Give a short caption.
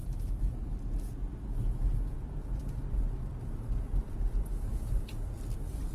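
Steady low rumble of a car driving, engine and tyres on the road heard from inside the cabin.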